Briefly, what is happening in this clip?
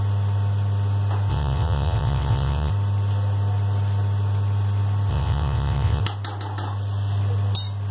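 Loud, steady electrical mains hum, a low buzz with fainter higher overtones.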